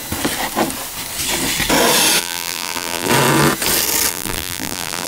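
Plastic packaging crinkling and rustling as hands pull it out of a cardboard shipping box, much louder from about two seconds in.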